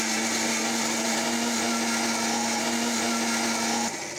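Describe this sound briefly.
Elgi Ultra 750-watt mixer grinder switched on with a click.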